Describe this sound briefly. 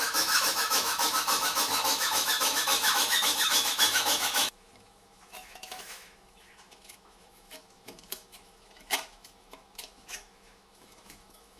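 A hand tool rasping back and forth against a small metal part in quick strokes.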